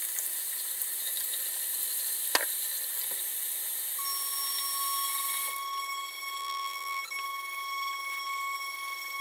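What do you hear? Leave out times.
Tap water running into a bathroom sink.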